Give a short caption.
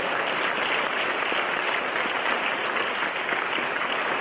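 A concert audience applauding steadily: many hands clapping at once in a dense, even clatter that holds its level.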